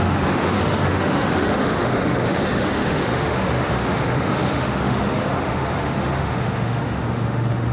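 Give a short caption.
City street traffic: cars and buses driving past.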